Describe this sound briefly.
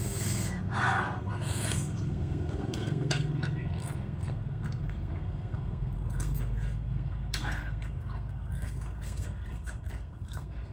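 A person chewing and biting steamed squid tentacles, close to the microphone, with many short mouth clicks over a steady low hum.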